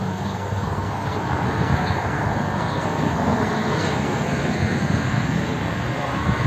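Distant SA133/SA134 diesel railcar approaching, its engine hum growing louder toward the end, over steady outdoor background noise with a few high bird chirps.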